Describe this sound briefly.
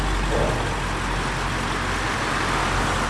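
Car engines driving slowly past one after another, in several clips joined by abrupt cuts: a C3 Corvette's V8 with a low steady note.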